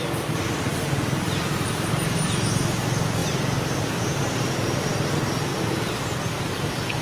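Outdoor forest ambience: a steady low rumble with a faint haze of background noise and a few brief, faint high chirps.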